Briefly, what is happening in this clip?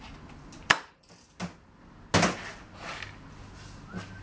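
Irregular metallic clicks, knocks and scrapes of hand tools and parts being worked at a dirt bike's rear wheel axle.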